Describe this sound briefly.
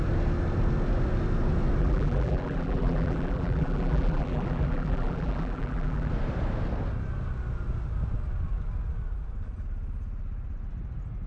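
Honda Cub 125 cc motorcycle's single-cylinder engine and exhaust under way, with wind and road noise.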